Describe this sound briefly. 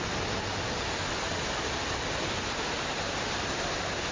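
Steady rush of water falling down the walls of the 9/11 Memorial reflecting pool, a large fountain waterfall.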